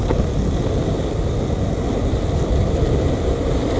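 Loud, steady rushing and rumbling noise of travel along a wet road, heaviest in the low rumble, starting and stopping abruptly with the shot.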